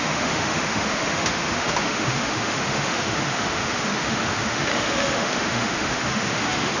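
Steady hiss of rain falling, with two short sharp ticks about one and a half seconds in.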